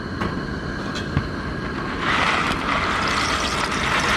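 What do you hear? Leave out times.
Two-burner propane camp stove running, its burners giving a steady hiss, with a few light clinks of cookware.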